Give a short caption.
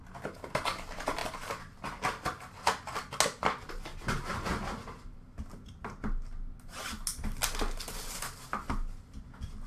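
Hands handling trading-card boxes and packaging.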